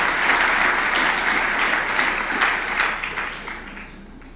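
Audience applauding, fading away over the last second or so.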